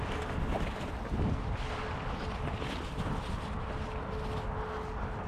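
Transition Patrol mountain bike rolling along a dirt trail covered in dry leaves: a steady rush of tyre noise with small knocks and rattles throughout, and wind buffeting the camera microphone.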